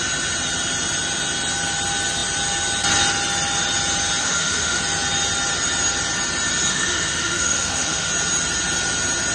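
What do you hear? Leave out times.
Helicopter turbine engines running steadily at close range: a loud, even rushing noise with a high turbine whine held on several steady tones.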